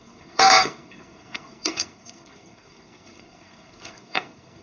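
Metal spoon clinking against a mixing bowl: one loud ringing clink about half a second in, then lighter clicks around two seconds and past four seconds.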